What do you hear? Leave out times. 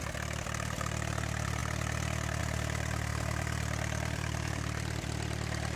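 1937 Case Model C tractor's four-cylinder engine idling steadily.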